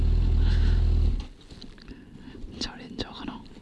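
Suzuki GSX-S750 inline-four idling, then switched off about one and a half seconds in; its steady low hum stops abruptly. Faint handling noises and soft breathy sounds follow.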